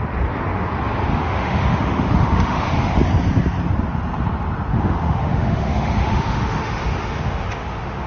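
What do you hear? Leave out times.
Freeway traffic noise, cars swelling past one after another, with some wind on the microphone.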